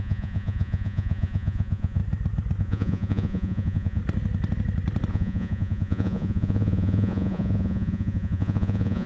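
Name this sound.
motorcycle engine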